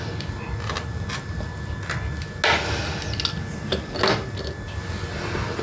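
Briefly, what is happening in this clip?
A kitchen knife cutting through a pan-toasted bread omelette on a plate, with faint light clicks.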